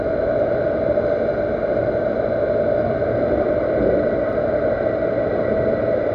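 Steady machine hum and whir with a constant whine over it, unchanging throughout.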